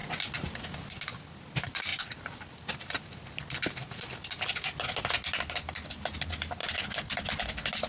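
Thin aluminium sheet cut from a drink can being folded and creased by hand: a run of light, sharp crackles and clicks, sparse at first and thicker from about three and a half seconds in, cutting off abruptly near the end.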